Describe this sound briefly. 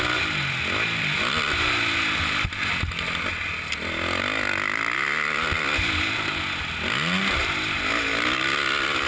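KTM 450SX quad's single-cylinder four-stroke engine under hard riding, revving up and easing off over and over, its pitch rising and falling with each burst of throttle and gear change.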